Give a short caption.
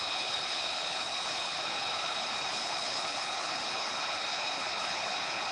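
F-35B's Pratt & Whitney F135 turbofan whining steadily at taxi power, with several high steady tones over the engine noise.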